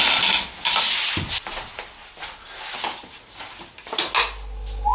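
Two sharp clicks of a wall light switch about four seconds in, after a few faint knocks and rustles of movement. Right after the clicks a low steady hum and a faint whistled tone begin.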